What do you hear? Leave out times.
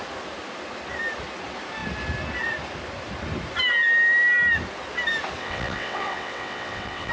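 Scattered bird calls over a faint hiss.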